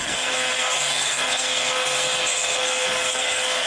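CNC router spindle running steadily while a small straight bit cuts a hand-shaped outline through a thin wood board: an even hiss of cutting with a thin held tone.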